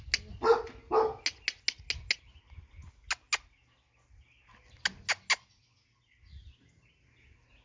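A dog barks twice, about half a second in. Around the barks are sharp clicks and taps, a quick run of them early on, then a pair, then a few more close together.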